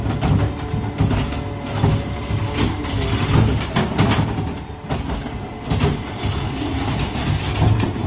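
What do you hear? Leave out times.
Peterbilt 520 McNeilus ZR garbage truck's automated arm lifting a trash cart and dumping it into the hopper: repeated clanks and bangs over the running engine and hydraulics.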